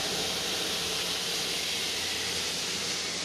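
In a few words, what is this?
diesel train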